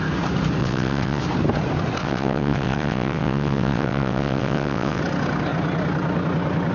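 Armoured personnel carrier's engine running steadily as the vehicle drives along, heard from on board, a constant low drone.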